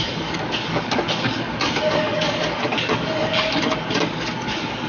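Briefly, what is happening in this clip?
Scattered sharp clicks and knocks.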